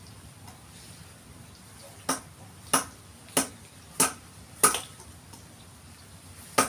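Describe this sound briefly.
Mallet driving a chisel into a Eucalyptus forest red gum didgeridoo.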